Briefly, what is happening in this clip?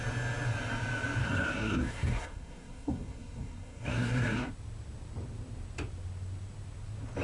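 Ryobi drill driving Phillips screws into wood, running in four short bursts.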